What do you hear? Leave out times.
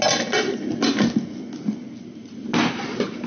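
Metal cookware and utensils clattering and clinking during camp cooking.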